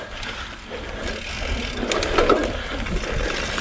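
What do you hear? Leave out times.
Mountain bike riding fast over dirt singletrack: tyres rolling on the trail and the bike rattling and knocking over bumps, over a steady low rumble.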